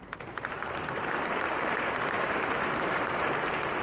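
Large audience applauding, starting suddenly and swelling within about a second into steady, dense clapping.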